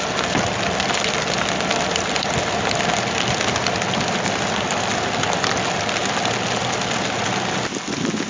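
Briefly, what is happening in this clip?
Freezing rain and sleet falling on an ice-glazed car: a steady hiss dotted with many small sharp ticks of ice pellets hitting the glass and metal, over a faint steady hum.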